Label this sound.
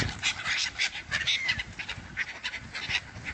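gull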